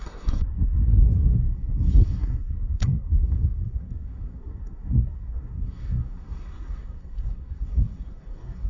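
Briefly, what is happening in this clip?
Water sloshing and knocking against a plastic kayak hull, heard as a low, uneven rumble, with a few light clicks.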